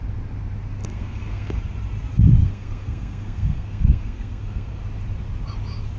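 Distant, steady low rumble of a Boeing 737-800's CFM56 jet engines as the airliner passes high overhead. A few short low thumps cut in about two and a half and four seconds in, the first the loudest.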